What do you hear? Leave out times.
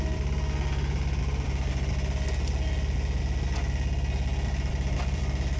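Bobcat skid-steer loader's engine running steadily under load while its forklift forks dig out and lift shrub roots.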